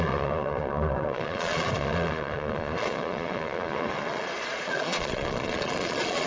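Explosion: a loud blast that starts suddenly and rumbles on, slowly fading, with a few sharper cracks along the way.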